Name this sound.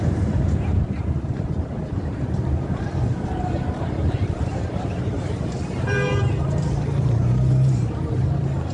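street traffic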